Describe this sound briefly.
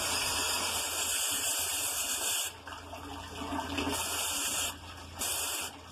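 Hose spray nozzle jetting water onto the fins of a walk-in cooler's evaporator coil, rinsing packed dirt out of the coil.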